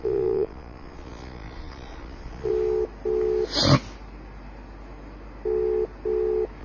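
Telephone ringback tone heard through a phone's speaker: an outgoing call ringing, a low double beep repeated about every three seconds. A sharp knock about three and a half seconds in is the loudest sound.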